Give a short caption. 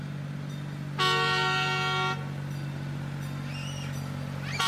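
Small locomotive's horn sounding a series of long and short blasts as the train approaches a crossing, with the engine's low running noise growing louder as it draws near.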